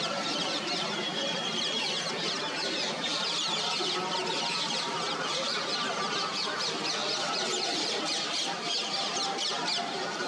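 Chorus of small birds in the trees chirping and chattering: many short, high, quickly falling calls overlapping, with a brief steady whistle about one and a half seconds in.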